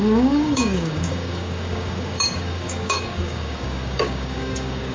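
Metal spoon clinking against a dish four times, each a sharp tap with a brief ring, as food is scooped up. A short rising-and-falling hum comes near the start.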